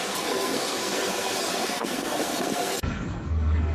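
Outdoor background noise: a steady hiss with faint tones and a sharp click about one and a half seconds in. About two and a half seconds in it cuts to a duller recording with a low rumble.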